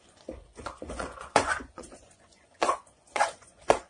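Metal spoon stirring beef and chilli powder in a pressure cooker: a run of short scrapes and knocks against the pot, several of them a second or less apart.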